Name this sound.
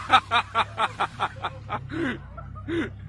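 laughter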